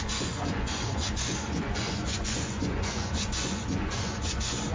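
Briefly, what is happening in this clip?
1916 Cowley steam traction engine running.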